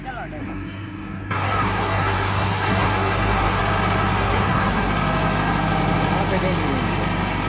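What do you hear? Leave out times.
Tractor diesel engine running steadily while it pulls a laser-guided land leveler bucket across a field.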